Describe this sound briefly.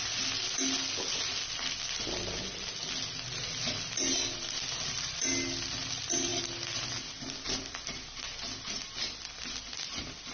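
Metal spatula scraping and clinking against an iron kadai and a steel plate while fried fryums are lifted out.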